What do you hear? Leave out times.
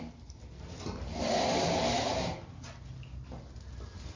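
Hands scooping white powder and working it into a wet mixture in a wide bowl: scuffing and rustling.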